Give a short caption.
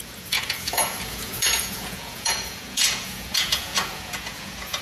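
Irregular sharp metal clicks and clinks of a wrench and a threaded bushing press tool being worked on a steel chassis frame.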